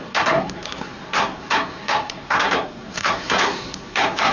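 A run of sharp knocks at an uneven pace, about two or three a second, each ringing briefly.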